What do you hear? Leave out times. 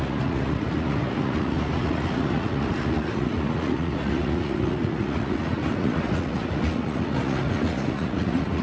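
Long freight train of covered bogie hopper wagons rolling past, its steel wheels running on the rails with a steady, unbroken noise.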